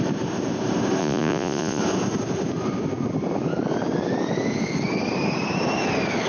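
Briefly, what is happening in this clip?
Kingda Ka roller coaster's hydraulic launch winch whining.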